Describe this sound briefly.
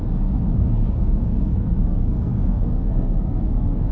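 Steady in-cabin drone of a 2023 Dodge Durango R/T, its 5.7 Hemi V8 cruising at highway speed, mixed with the hiss of tyres on a wet road.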